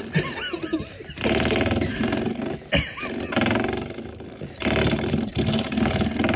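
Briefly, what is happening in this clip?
Puppy growling in bouts while chewing and tugging at a spring doorstop.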